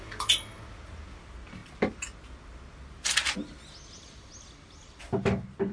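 Metal hangers clinking against a metal pipe clothes rail, then several knocks and bumps near the end as the pipe clothes rack is lifted and moved.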